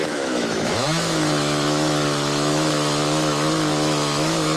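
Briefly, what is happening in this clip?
Two-stroke gasoline chainsaw cutting into a standing tree trunk to fell it. The engine is revved up and down several times.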